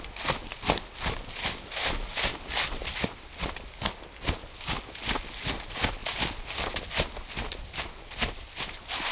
Running, on path through forest, dirt ground, leaves, footsteps, NOTL, 2011
On dirt path with leaves in forest, running, Niagara-on-the-Lake (2011). Sony M10.
footsteps, forest, running